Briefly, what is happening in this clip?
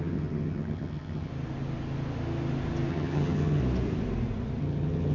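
Alpine A110's 1.8-litre turbocharged four-cylinder engine and exhaust, running and revved several times, its pitch rising and falling with each rev.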